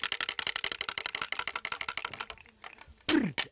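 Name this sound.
clapsticks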